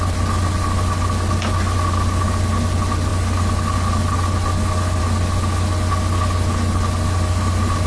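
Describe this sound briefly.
Steady mechanical hum with a few light clicks.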